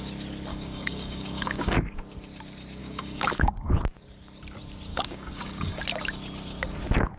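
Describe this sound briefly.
Waves slapping against a waterproof camera housing at the water's surface.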